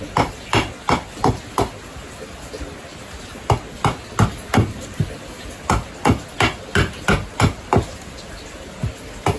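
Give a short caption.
Short hatchet chopping into a wooden cup blank held against a stump block.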